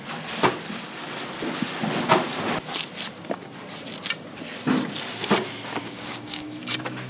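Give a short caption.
A long knife shaving the fibrous husk off a young coconut in quick, irregular cutting strokes, each a short crisp slice or chop.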